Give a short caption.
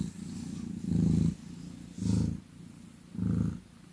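Ginger tabby cat purring steadily while being stroked.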